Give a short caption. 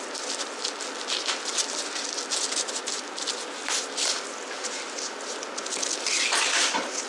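A bamboo gimbap rolling mat rustling and clicking as a roll of gimbap is pressed and rolled in it, in several bursts. Later come softer single knocks as a kitchen knife cuts the roll into slices on a wooden board.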